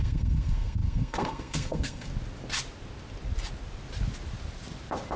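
Bumps and sharp taps against a sliding glass door, from the animals pressing on the glass from both sides: a few low thumps between about half a second and a second in, then scattered taps and clicks.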